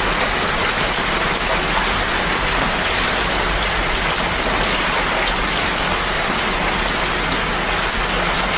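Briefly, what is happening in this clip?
Steady rain: an even hiss with many separate drops ticking in it, a couple of them sharper and louder.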